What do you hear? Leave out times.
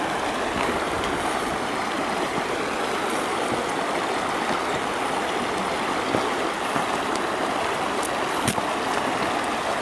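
Shallow river running fast over rocks: a steady, even rush of water.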